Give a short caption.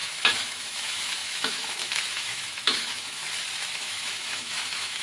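Fried rice sizzling in a hot wok while a metal spatula stirs and tosses it.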